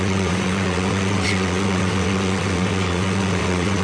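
A steady low machine hum, even in level throughout, with one faint click about one and a half seconds in.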